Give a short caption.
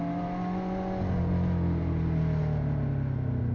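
Hayabusa-engined Sierra Cars off-road buggy accelerating flat out through the gears, on a run that reaches about 80 mph. The engine note climbs steadily and drops sharply at each upshift.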